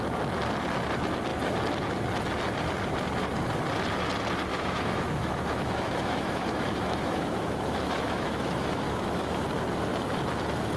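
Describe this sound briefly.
Road vehicle driving at a steady pace: a constant engine hum mixed with tyre and wind noise.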